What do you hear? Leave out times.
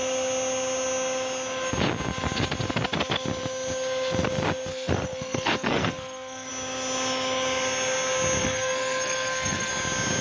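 RT1325V CNC router routing panels out of a wooden board: a steady whine from the spindle and machine over the rough hiss of the bit cutting through the board, with a few brief louder swells.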